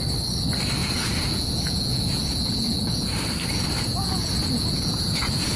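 Steady, high-pitched insect chorus, an unbroken chirring, over a faint low rumble.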